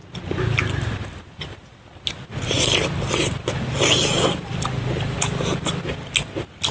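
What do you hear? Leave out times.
A person eating up close to a clip-on microphone: crisp crunching bites into raw vegetable slices and chewing, with sharp irregular crunches and mouth clicks.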